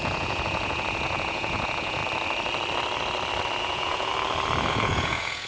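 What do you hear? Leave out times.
Small electric motors and twin rotors of an Air Hogs Twin Thunder toy RC tandem-rotor helicopter running with a high whine that slowly rises in pitch.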